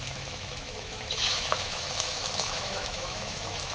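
Small onion pakoras deep-frying in hot ghee: a steady sizzle with scattered sharp crackles, growing louder about one and a half seconds in.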